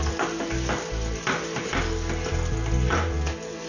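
Steady sizzling of food frying in a pan, with four sharp clicks spread through.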